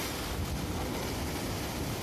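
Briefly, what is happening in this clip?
Sea waves surging and splashing against the shore, with wind rumbling on the microphone.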